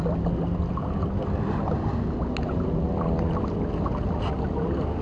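Steady low drone of a boat engine running, with a faint hum.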